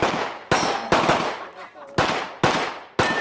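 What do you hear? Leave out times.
Pistol-caliber carbine fired in quick strings of shots, with steel targets ringing after some hits.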